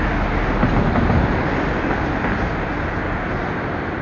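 Steady outdoor background rumble and hiss, swelling slightly about a second in.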